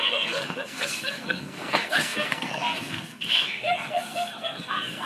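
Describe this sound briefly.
Toy laughing dog playing its recorded laugh.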